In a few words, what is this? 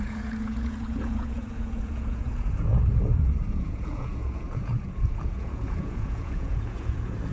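electric outboard motor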